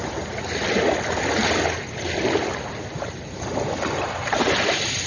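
Gentle sea waves lapping and washing onto a pebble beach, the wash swelling and fading every second or two, loudest about a second in and again near five seconds.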